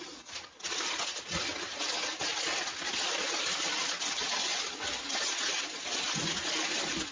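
Pieces of baked clay clinking and rattling against each other as they are handled, a dense clatter that starts about a second in and keeps on to near the end; many of the pieces are broken clay pots and cups.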